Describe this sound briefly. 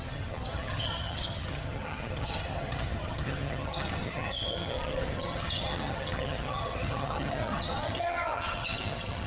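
A basketball dribbled on a hardwood gym floor, with short high squeaks of sneakers on the court, over the chatter of spectators and players echoing in a large gym.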